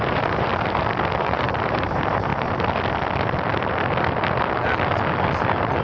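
Steady loud rush of wind buffeting the microphone while moving at speed.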